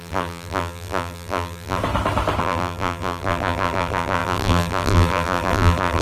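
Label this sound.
knocking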